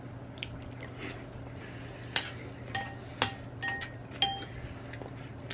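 A metal spoon clinks against a cereal bowl several times between about two and four and a half seconds in, some strikes with a brief ring, as milk-soaked cereal is scooped up. Soft chewing can be heard between the clinks.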